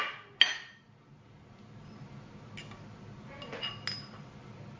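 Metal cutlery clinking against a ceramic plate and bowl: two sharp, ringing clinks just after the start, then a fainter one and a quick cluster of clinks around three to four seconds in as the bowl of egg sauce is handled over the plate.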